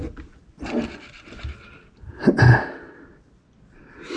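A person breathing close to the microphone, three short breaths about a second and a half apart, with a sharp click right at the start.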